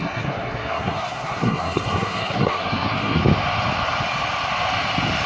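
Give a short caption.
Distant EU160 electric locomotive and passenger coaches passing: a steady rushing rumble of wheels on rails that slowly grows louder. Irregular low thumps of wind buffeting the microphone run through it.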